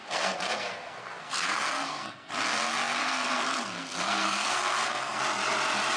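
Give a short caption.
Monster truck's supercharged V8 engine revving hard in repeated bursts, its pitch climbing and dropping.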